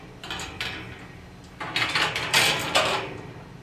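Galvanised steel field gate rattling and clanking as it is handled and swung: a short spell about half a second in and a longer, louder one around two to three seconds in.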